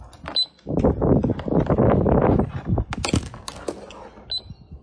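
A handheld toy barcode scanner gives a short high beep about half a second in and again near the end. In between there is a child's voice and the clicking and clatter of small plastic toy groceries.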